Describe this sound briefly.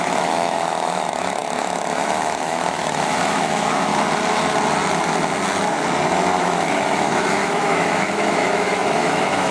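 Many large radio-control aerobatic planes hovering together, their engines and propellers running at once in a dense, steady drone of overlapping engine notes that waver in pitch as each pilot works the throttle.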